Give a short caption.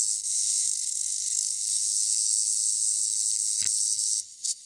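Coil tattoo machine buzzing steadily, run off the power supply while its voltage is adjusted.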